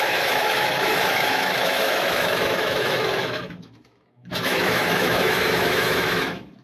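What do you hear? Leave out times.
A corded Milwaukee Sawzall reciprocating saw cutting sheet metal on a Chevy truck door bottom.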